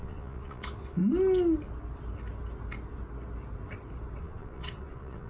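A person eating tteokbokki: one short hummed voice sound about a second in, rising then falling in pitch, then scattered soft clicks of chewing.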